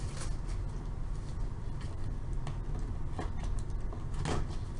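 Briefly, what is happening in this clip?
Plastic shrink wrap being slit with a utility blade and peeled off a cardboard box, with crinkling early on. Later come a few separate sharp clicks and taps as the bare box is handled and its lid opened.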